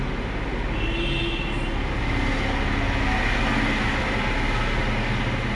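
Steady background noise: a low hum under an even hiss, with a few faint tones about half a second in.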